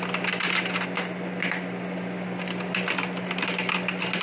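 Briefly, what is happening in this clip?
Typing on a Leaven mechanical keyboard: rapid, irregular key clacks in bursts with short pauses between them, over a steady low hum.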